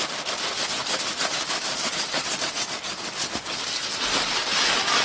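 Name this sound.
aluminium foil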